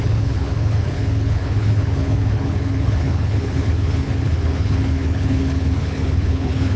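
CSX diesel-electric freight locomotives moving past close by, engines running with a loud, steady low drone and hum that eases off near the end.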